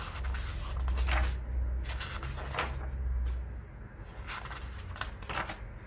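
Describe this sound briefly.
Pages of a graphic novel being turned by hand: short paper swishes and ticks at irregular intervals.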